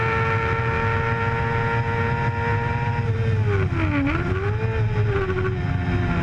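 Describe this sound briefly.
A racing sport bike's engine heard from on board at high revs: it holds steady.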